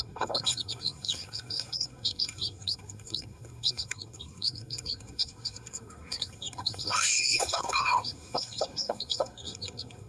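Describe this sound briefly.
Newly hatched chicks peeping continuously in quick, high chirps, with a mother hen giving low clucks now and then.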